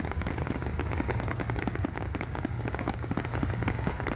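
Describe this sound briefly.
Aerial fireworks going off in a dense, continuous barrage of bangs and crackling, over a steady low rumble.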